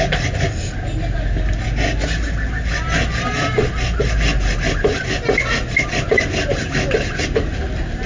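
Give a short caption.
Knife blade made from an old saw blade cutting and scraping a piece of wood in quick repeated strokes.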